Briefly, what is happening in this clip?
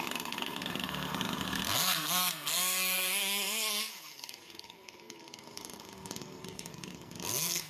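Small two-stroke engine of an RC monster truck idling steadily.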